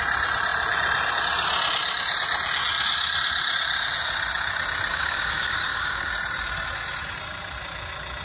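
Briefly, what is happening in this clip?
Radio-controlled scale model tractor running steadily as it pushes through undergrowth.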